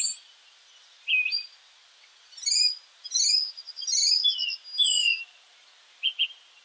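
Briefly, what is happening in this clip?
Small birds calling in the trees.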